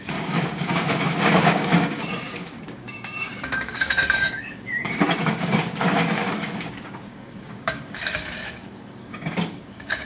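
Glassware, bar tools and ice clinking and clattering in several bursts as a cocktail is put together at the bar.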